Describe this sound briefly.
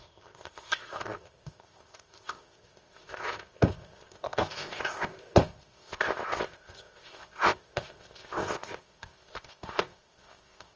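Pages of a spiral-bound book being turned one after another.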